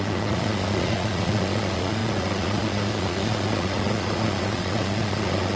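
Steady hum and fan-like hiss of running gas-analyzer equipment, with a constant low drone that does not change, and a faint tick near the end.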